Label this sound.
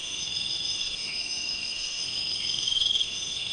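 cricket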